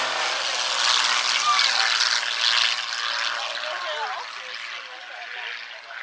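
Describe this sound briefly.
Aerobatic propeller plane making a fast low pass.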